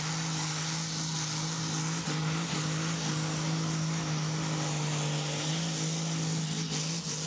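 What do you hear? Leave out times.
Deutz pulling tractor's diesel engine running at full throttle under heavy load as it drags a weight-transfer sled.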